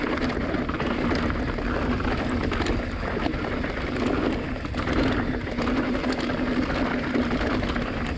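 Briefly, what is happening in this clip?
Orbea Occam mountain bike ridden fast down a rocky trail: tyres rolling over dirt and stones, with a constant run of small knocks and rattles from the bike, and wind on the helmet-camera microphone.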